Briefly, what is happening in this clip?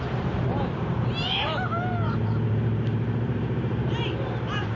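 Ford GT's V8 engine running steadily at low revs as the car creeps along, a low, even engine note.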